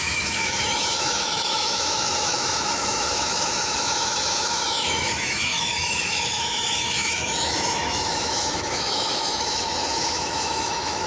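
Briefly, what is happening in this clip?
Hand soldering torch burning with a steady hiss and an even tone in it while heating a 2-inch copper pipe joint for soldering; the hiss changes a little as the flame is moved.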